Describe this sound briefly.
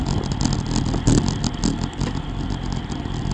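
Road bike rolling fast in a group ride: steady wind and tyre noise on a bike-mounted camera, with constant rattling and clattering from the ride over the pavement.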